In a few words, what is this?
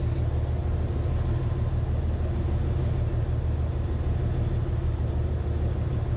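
boat engine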